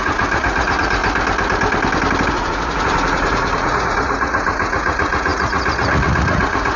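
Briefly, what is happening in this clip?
Mahindra Yuvraj NXT mini tractor's single-cylinder diesel engine running with a fast, even chug while it pulls a tine cultivator through stony soil. Its level swells and eases a few times as the load changes.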